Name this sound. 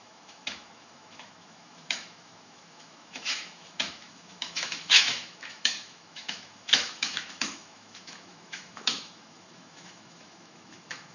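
dog claws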